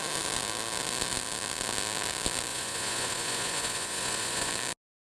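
Vulcan OmniPro 220 MIG welder running .030 wire on 120 volts: the arc makes a steady crackling hiss as a bead is laid along a lap joint on 3/16-inch steel. It cuts off suddenly about five seconds in.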